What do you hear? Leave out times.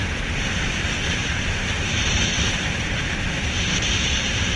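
Suzuki sport bike's engine at road speed under heavy wind rush on the microphone.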